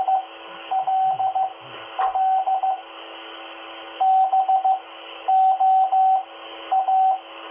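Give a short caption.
Morse code (CW) practice sent over an FM 2-meter amateur repeater and heard through a handheld transceiver's speaker. A single steady tone is keyed in dots and dashes, in short letter groups with pauses between them, over constant receiver hiss.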